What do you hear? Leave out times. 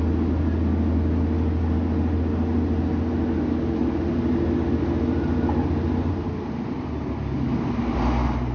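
Diesel engine and running noise heard from inside an Irish Rail Class 2800 railcar under way, a steady hum of several engine tones.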